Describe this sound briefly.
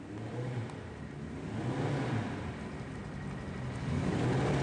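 Honda Monkey 125's single-cylinder four-stroke engine idling steadily.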